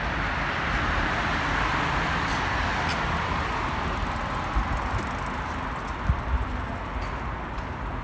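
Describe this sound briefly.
Road traffic on a busy street.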